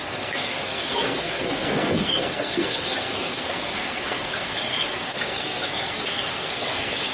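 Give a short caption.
Steady rain falling, with many small songbirds chirping and singing throughout.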